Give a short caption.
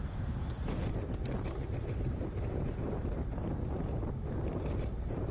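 Steady wind rumble on the microphone of a camera carried along on a moving road bicycle at speed.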